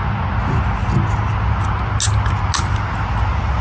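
A beer can's ring pull being opened, making two sharp cracks about half a second apart a little after two seconds in.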